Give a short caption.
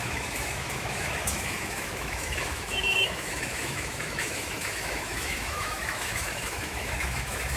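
Heavy rain mixed with small hail falling on wet paving and grass: a steady hiss scattered with sharp ticks of hailstones striking, over a low rumble.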